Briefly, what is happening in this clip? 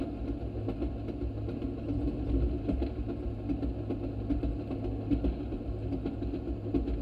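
Railroad speeder (track motorcar) running steadily along the rails, its small engine and wheels making a continuous low drone.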